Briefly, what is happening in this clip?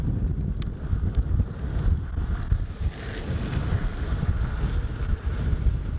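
Rushing air buffeting a camera microphone on a skateboarder going fast down a mountain road: a loud, gusting low rumble with a few sharp ticks.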